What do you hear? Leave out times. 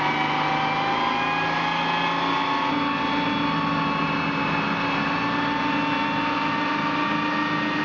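Tree spade truck's engine running steadily under hydraulic load as the spade lowers the tree into its planting hole. Its pitch creeps slowly upward.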